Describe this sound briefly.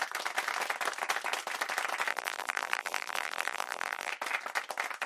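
Audience applause.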